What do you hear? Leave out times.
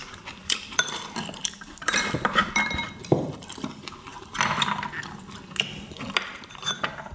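People eating a meal: chopsticks and spoons clinking and scraping on ceramic bowls and plates, mixed with chewing.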